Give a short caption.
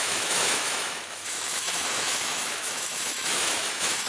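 Steel tire chains clinking and rattling continuously as they are handled and pushed into a plastic bag.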